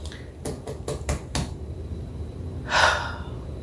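A few faint clicks, then a woman's sigh about three seconds in.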